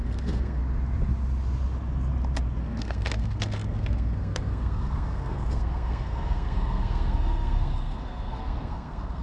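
Steady low outdoor rumble of road traffic mixed with wind on the microphone, swelling twice, with a few short sharp clicks in the first half.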